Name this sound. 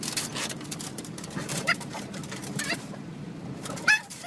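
dog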